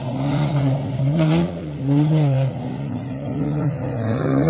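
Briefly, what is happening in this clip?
Diesel pickup truck engines revving hard across several short clips, with abrupt cuts between them. In the longest, a lifted Dodge Ram spins donuts on snow, its engine rising and falling in pitch again and again.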